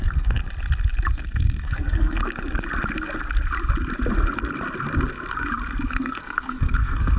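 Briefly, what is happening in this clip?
Water sloshing and gurgling around a GoPro held underwater, with irregular low surges throughout.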